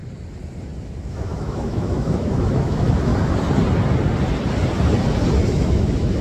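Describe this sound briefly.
Ocean surf.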